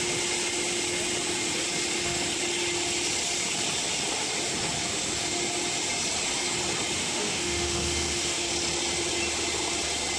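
Steady machine noise of running engines, a low rumble joining about seven seconds in.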